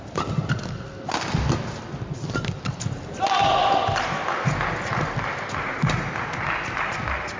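Badminton rally: rackets smacking the shuttlecock in sharp cracks a second or two apart, with lighter footstep and shoe clicks on the court. A hard hit about three and a half seconds in is followed by several seconds of hissing noise from the hall.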